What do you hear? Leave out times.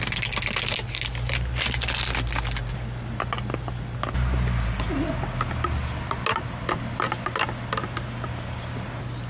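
Hot water poured from a small stainless steel pot into a cup of instant soup powder.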